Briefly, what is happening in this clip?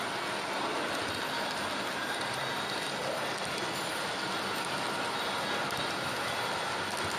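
H0-gauge model train running along its track, a steady rolling rush with a few faint clicks scattered through it.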